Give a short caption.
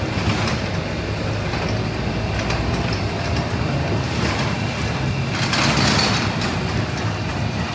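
Inside a Scania K270UB city bus under way: a steady low engine and road rumble.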